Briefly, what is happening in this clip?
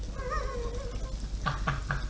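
Battered food on skewers sizzling in the hot oil of an electric home deep fryer, over a steady low hum.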